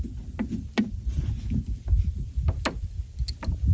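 Scattered light metallic clicks and ticks as a small brass hose barb and a 7mm nut driver are handled, the barb being worked off the driver's socket, over a low rumble.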